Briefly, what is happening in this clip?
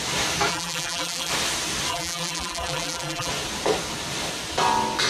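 Shrimp and chicken sizzling in a hot stainless-steel wok while a metal spatula stirs them.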